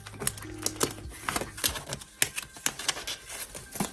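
Photocards handled and slid into the clear plastic pockets of a binder page: a string of soft, irregular clicks and crinkles of card and plastic sleeve.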